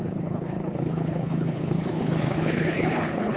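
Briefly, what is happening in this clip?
Urban street traffic with a motor vehicle passing.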